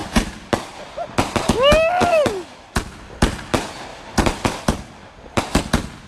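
Black Cat Firedrake firework cake firing: a fast, irregular string of sharp bangs and pops, often two or three close together with short gaps between clusters. About two seconds in, a person's voice lets out a long rising-and-falling 'whoo', the loudest moment.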